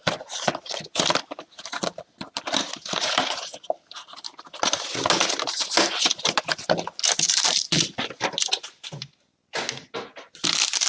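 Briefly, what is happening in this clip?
Sealed box of trading cards being unwrapped by hand: plastic wrap crinkling and tearing in irregular crackly bursts, with sharp clicks and knocks from the cardboard box and inner package.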